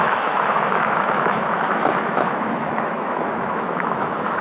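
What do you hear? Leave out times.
Car tyres hissing on a wet asphalt road.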